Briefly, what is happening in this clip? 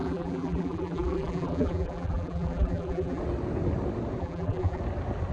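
Wind buffeting the microphone over a steady low rumble, with a faint hum underneath.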